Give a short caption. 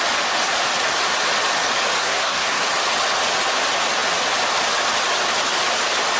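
Kubota ER470 four-row combine harvester running steadily while cutting and threshing rice, its engine and machinery making a loud, even noise.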